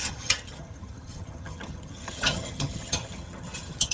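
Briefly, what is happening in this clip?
A handful of short light clicks and taps, scattered irregularly over a low steady rumble.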